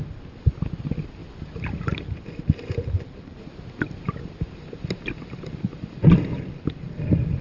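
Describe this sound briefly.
Underwater sound: low, uneven water swishes and rumbles, with a few sharp knocks or clicks.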